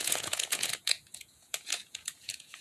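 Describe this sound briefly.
Clear plastic bag holding rolls of nail-art transfer foil crinkling as it is handled.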